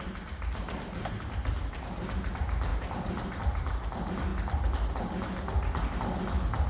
academy of performig art, stepdancer
stepdancer rehearsing in the classroom of HAMU
17 November, ~10:00